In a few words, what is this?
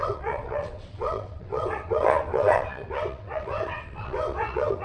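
puppy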